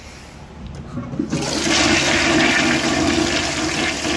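Toilet flushing: water starts to rush into the bowl about one and a half seconds in and keeps rushing loudly.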